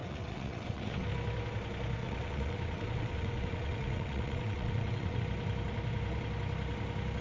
Studland, Dorset, UK - Poole Yacht Club Launch
Boarding the PYC Launch to ferry passengers to swinging moorings. Recorded on a Fostex FR-2LE Field Memory Recorder using a Audio Technica AT815ST and Rycote Softie.